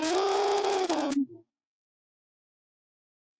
Sound effects > Other
The old screech that made in early 2023 or 2024.